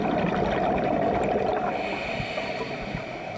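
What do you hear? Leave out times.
Scuba diver breathing through a regulator, heard underwater.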